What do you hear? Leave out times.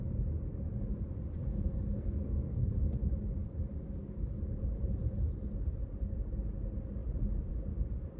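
Steady low rumble of a car driving along a country road, tyre and engine noise heard from inside the cabin, with a few faint clicks here and there.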